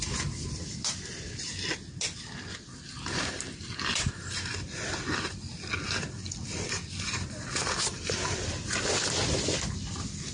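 A cow chewing and tearing at green fodder, with crunching and a few sharp clicks over a low steady rumble.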